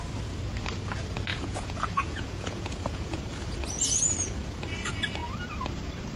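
A few short, faint calls from a baby long-tailed macaque: a brief squeak at the start, a thin high squeal about four seconds in, and a short rising-and-falling coo near the end, with faint scattered ticks.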